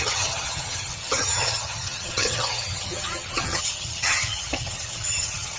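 A metal spatula scraping and stirring chicken skin curry in an iron kadai, with irregular clinks and scrapes against the pan over the sizzle of the curry frying on the fire.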